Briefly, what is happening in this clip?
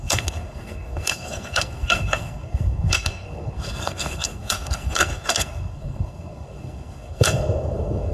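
Whitetail deer antlers being rattled together to imitate fighting bucks.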